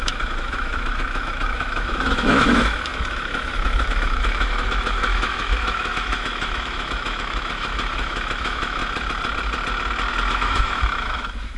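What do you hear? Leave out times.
Honda CR250 two-stroke single-cylinder dirt bike engine running at low speed, rising briefly a few times, with wind rumble on the microphone.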